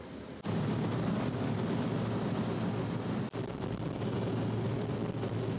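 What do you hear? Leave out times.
Navy boat's engine running steadily at cruising speed, with wind buffeting the microphone and water rushing past.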